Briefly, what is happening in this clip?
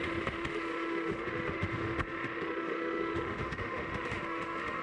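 Onboard sound of a G scale model tram running along garden railway track: the small electric motor and gears whine steadily over the rumble and clatter of the wheels on the rails.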